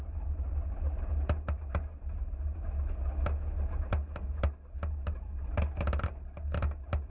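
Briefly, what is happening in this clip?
Car driving over a rough, stony dirt track.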